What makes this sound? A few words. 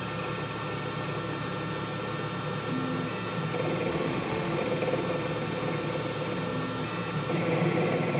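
CNC lathe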